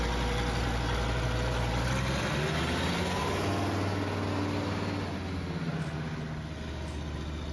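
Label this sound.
tractor engine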